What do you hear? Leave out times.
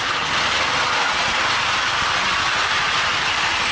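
Several battery-powered Plarail toy trains running on plastic track: a steady whir of their small motors and gears with the rattle of wheels on the track.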